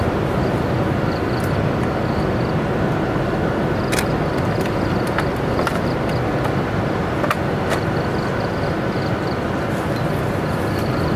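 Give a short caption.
A 45-ton electric locomotive standing still with its onboard equipment running: a steady mechanical hum.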